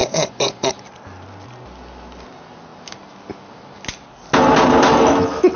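A few short bursts of laughter, then light clicks and a loud rattling clatter about four and a half seconds in, from a Gen 5 Glock 19 being handled as its magazine release is pressed. The GoSafe Mag magazine, locked to safe, stays seated and does not drop.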